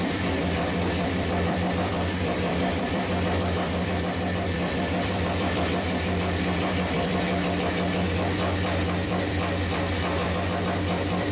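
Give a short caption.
Harley-Davidson 45 cubic-inch flathead V-twin motorcycle engine running steadily at idle on a newly built custom bike's first fire.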